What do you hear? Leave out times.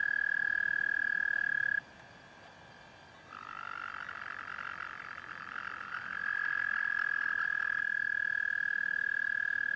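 Male toads calling.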